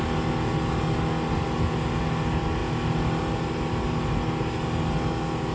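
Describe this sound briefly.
Speedboat outboard motor running at speed with a steady drone, over the rush of water and wind.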